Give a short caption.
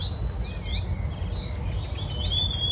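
Several songbirds singing at once: overlapping high chirps, trills and whistles, over a steady low rumble.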